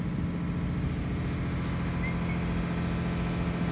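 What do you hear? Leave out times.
Pushboat's diesel engine running at a steady, unchanging drone.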